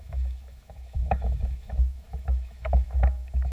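Water splashing and slapping irregularly against a paddleboard as it is towed through the harbour, over an uneven low rumble.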